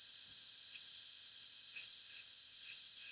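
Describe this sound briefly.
Continuous, even, high-pitched drone of insects calling, with a few faint short chirps.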